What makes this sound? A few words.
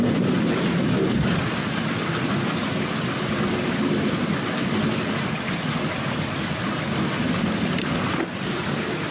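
thunder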